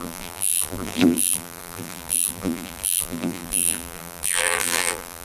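Mityvac hand vacuum pump being squeezed repeatedly to draw old brake fluid out of a master cylinder reservoir through a tube: about six short hissing strokes, roughly two-thirds of a second apart, with a longer one about four seconds in.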